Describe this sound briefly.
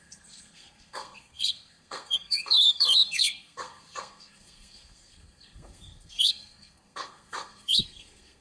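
Caged songbird calling.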